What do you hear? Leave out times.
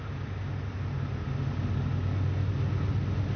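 Norfolk Southern freight train's diesel locomotive sounding its horn in several blasts over the low rumble of its engines.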